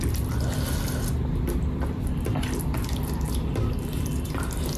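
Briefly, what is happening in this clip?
Wet, squelching eating sounds: fingers mixing and scooping jeera rice and dal on a steel plate, with chewing, over a steady low hum. A few short clicks are scattered through.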